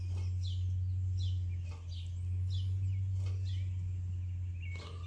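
Heinrici type HL hot air (Stirling cycle) engine running slowly and unevenly on a sterno-can flame, its heat still building and barely enough to keep it turning, with a knock about every second and a half over a steady low hum. Small birds chirp repeatedly in short falling notes.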